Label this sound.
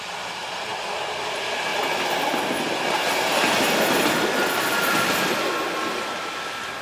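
diesel railcar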